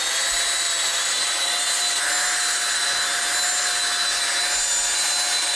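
Cordless half-inch drill on low speed running steadily, turning a small mixing paddle through thin drywall taping mud: an even motor whine over a hiss that holds one pitch throughout, the drill spinning the paddle without strain.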